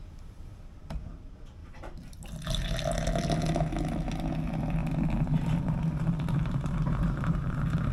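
Beer being poured into a tall glass, starting about two and a half seconds in and running steadily as the glass fills.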